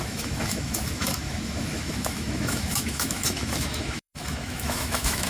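Thin split-bamboo strips ticking and scratching as they are threaded by hand through a woven bamboo basket, over a low steady background hum. There are a few sharp ticks a little past halfway, and the sound cuts out briefly near the end.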